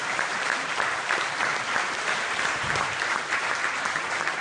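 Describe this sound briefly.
Small audience clapping steadily, starting all at once.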